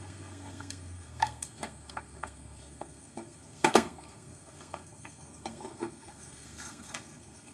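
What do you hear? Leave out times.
Hands refitting an amplifier's circuit boards and aluminium heatsink into its metal chassis: scattered clicks and knocks of parts and metal being handled.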